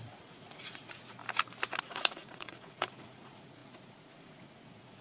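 Origami paper being handled and creased by hand: a short run of crisp paper crackles near the middle, over faint room tone.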